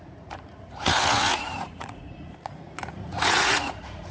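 Ryobi 9.6 V cordless drill/driver run briefly twice, about a second in and again near the end, its motor spinning up and winding down with a whine. A few sharp clicks come between the two runs.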